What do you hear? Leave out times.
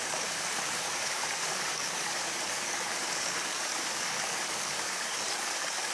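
A small waterfall, about ten metres high, pouring as a narrow cascade over sloping rock into a pool: a steady rush and splash of falling water.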